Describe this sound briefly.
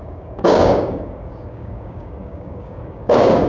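A 5.45×39 AK-pattern rifle fires single shots at an uneven pace, each shot ringing out in a long echo off the hard walls of an indoor range.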